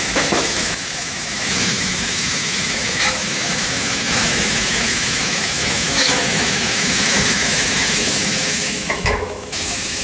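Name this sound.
sizzling burgers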